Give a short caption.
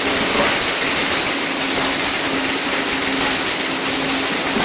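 A UPVC pipe grinder, belt-driven by a 20 HP three-phase electric motor, running loud and steady with a dense rushing clatter.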